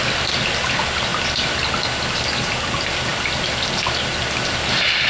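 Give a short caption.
Light rain falling, with scattered faint drop ticks over a steady hiss.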